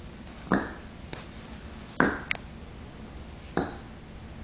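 Three sharp knocks on a coffee table about a second and a half apart, each with a short ringing tail, with fainter taps between them: a teething baby banging against the table's edge while trying to bite it.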